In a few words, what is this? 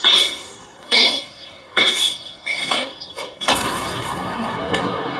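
embers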